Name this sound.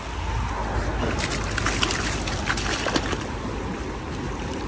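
dog splashing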